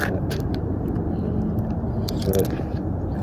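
Steady low wind rumble on the microphone, with a few light scuffs and clicks of footsteps on gritty pavement.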